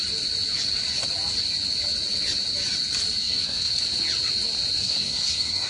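Insects in woodland scrub, giving a steady high-pitched drone on one unbroken pitch, with a few faint short falling chirps over it.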